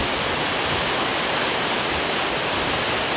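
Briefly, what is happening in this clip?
Muradiye Waterfall, about 20 m high, in full spring flow after heavy winter snow: a steady, loud rush of falling water.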